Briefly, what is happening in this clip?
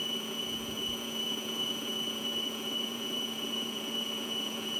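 Electric food processor fitted with its dough blade, running steadily as it mixes flour into cookie dough. It spins up quickly to a very loud, high-pitched whine and holds that speed.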